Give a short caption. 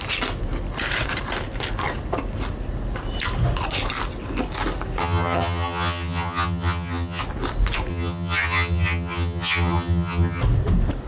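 Close-up mouth sounds of eating: chewing and crunching with many small sharp clicks.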